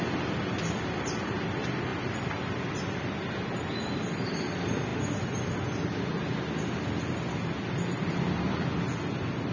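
Street traffic ambience: a steady wash of passing vehicles on a town road.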